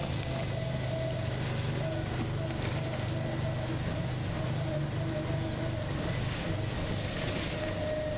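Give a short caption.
1988-89 New Flyer D40HF diesel city bus, heard from inside the passenger cabin while under way.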